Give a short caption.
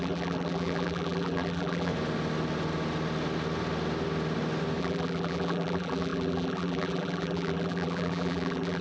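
Cessna 140's four-cylinder air-cooled Continental engine and propeller running steadily, heard from inside the small cabin.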